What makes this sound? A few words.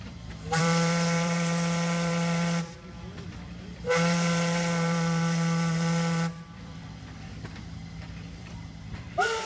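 steam whistle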